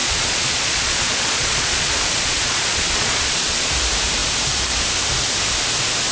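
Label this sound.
torch flame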